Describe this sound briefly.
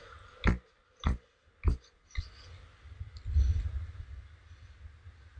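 Skateboard rolling along an asphalt path.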